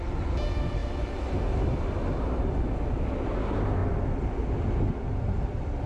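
Wind buffeting the microphone and tyre rumble of a mountain bike on a fast, steep descent. A thin high ringing joins in about half a second in.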